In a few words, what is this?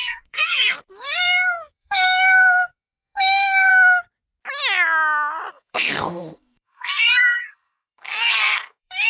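cat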